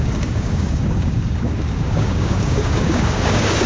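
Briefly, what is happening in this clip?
Steady wind buffeting the microphone over sea waves washing against the rocks of a boulder breakwater.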